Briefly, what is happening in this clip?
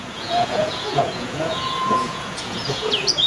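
Caged kecial kuning (white-eyes) singing their fast 'ciak' chatter.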